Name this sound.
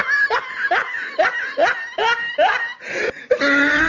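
laughter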